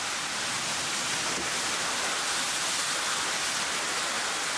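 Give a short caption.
Heavy rain pouring down in a summer thunderstorm, a loud, steady rush of rain.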